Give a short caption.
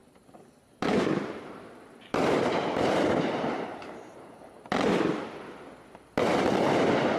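Multi-shot consumer fireworks cake (Sunwing 'Abe's Legacy') firing shells with strobe and crackle effects.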